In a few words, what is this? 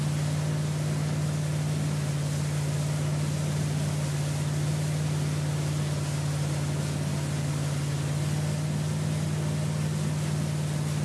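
motorboat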